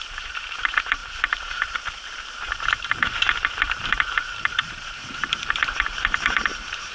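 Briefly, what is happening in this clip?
Downhill mountain bike rattling and clattering over a rocky dirt trail.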